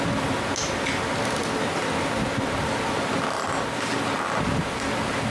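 Steady background hum of a workshop with light clicks and scrapes of small metal hand tools being handled on a workbench, a couple of short scrapes near the end.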